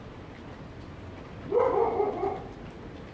貨櫃屋辦公室, 埔里鎮桃米里 - Dogs barking
Dogs barking, raindrop
Zoom H2n MS+XY
Nantou County, Puli Township, 桃米巷55-5號, March 2016